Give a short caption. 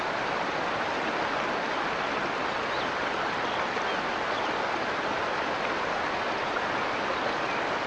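Mountain creek running: a steady, even rush of water that does not change.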